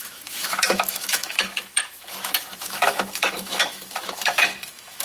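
Plastic wiring connectors and corrugated wire loom being handled, giving many irregular small clicks and rattles over a faint steady hum.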